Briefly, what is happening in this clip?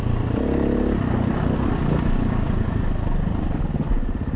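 Honda CRF250X dirt bike's single-cylinder four-stroke engine running under changing throttle on a trail, its pitch rising and falling as it revs up and eases off.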